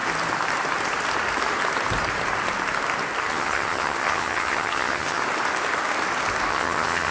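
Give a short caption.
Concert audience applauding, heard in a binaural dummy-head recording.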